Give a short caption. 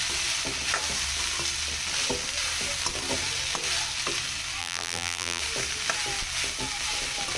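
Metal spatula stirring and tossing rice in a metal kadhai, with irregular sharp scrapes and knocks against the pan over a steady sizzle of the hot tempering oil.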